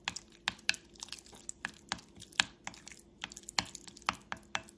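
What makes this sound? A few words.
spoon and bowl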